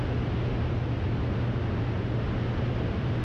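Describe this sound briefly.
Europa light aircraft in flight: a steady rush of airflow and engine noise, heard through a microphone on the outside of the airframe.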